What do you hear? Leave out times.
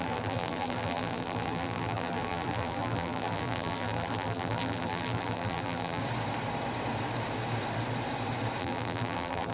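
Steady low mechanical hum with an even hiss behind it, unchanging throughout.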